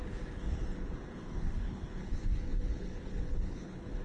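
Diesel engine of a Kubota M6040SU tractor running steadily.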